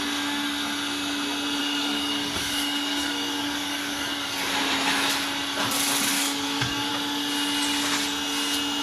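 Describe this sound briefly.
Glass window-cleaning robot's suction fan running with a steady, even hum that holds it to the pane as it travels across the glass. Now and then there is a brief louder hiss.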